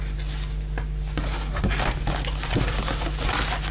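Light rustling and crinkling of card pieces and a clear plastic cellophane sleeve being handled, with a brief louder rustle about three and a half seconds in.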